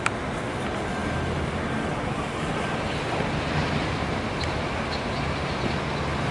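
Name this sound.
traffic noise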